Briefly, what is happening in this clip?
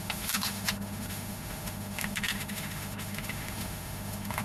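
Scattered light clicks and knocks of plastic and metal as a Honda CBR400's plastic airbox lid is jostled and pressed into place over the carbs, over a faint steady hum.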